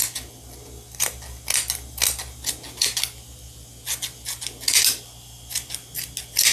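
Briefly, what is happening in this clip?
Scissors snipping through embroidered net fabric in an irregular series of short, sharp cuts, a few of them noticeably louder.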